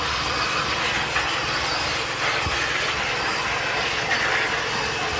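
Vacuum cleaner running steadily: an even rush of drawn air over a low motor hum.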